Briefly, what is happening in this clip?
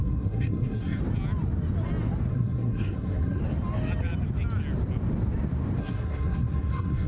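Steady low rumble of wind on the microphone.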